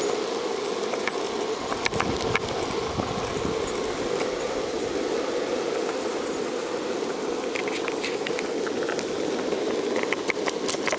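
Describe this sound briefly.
Longboard wheels rolling steadily over pavement while the board is towed along, with a few light clicks and rattles scattered through.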